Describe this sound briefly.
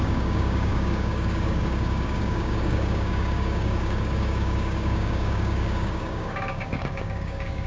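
2002 Subaru Outback L.L.Bean's flat-six engine idling, with a loose exhaust heat shield rattling in fast, fine ticks: the annoying idle rattle of a heat shield working loose.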